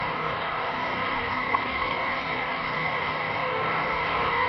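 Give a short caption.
Pressure washer running steadily: an even engine-and-pump hum with several held tones, and a couple of faint clicks.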